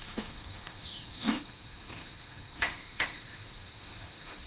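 A person chewing a crisp fried gujiya pastry, with a few short crunches spread through the chewing, over a steady high-pitched drone.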